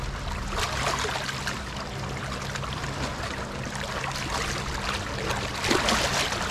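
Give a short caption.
Rushing, washing water that swells in several surges, over a low steady hum.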